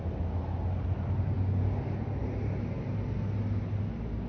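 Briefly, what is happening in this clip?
Outdoor traffic noise with wind on the microphone.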